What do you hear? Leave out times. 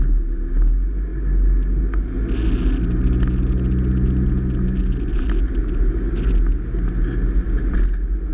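A vehicle driving, heard through a camera mounted low on its front: a steady, heavy low rumble of engine and road noise.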